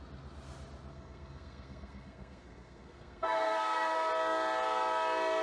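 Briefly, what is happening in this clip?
Diesel freight locomotive's multi-note air horn blowing close by.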